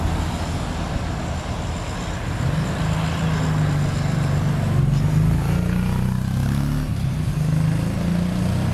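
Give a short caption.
Road traffic heard from a car in slow street traffic: steady engine and tyre noise.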